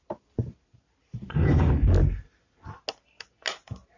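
Plastic Lego bricks being handled: a brief rustling clatter as loose pieces are picked through, then about four sharp clicks in quick succession near the end as bricks are pressed onto the model.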